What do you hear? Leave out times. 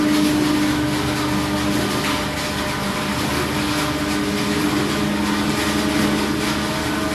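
Corrugated cardboard production line running.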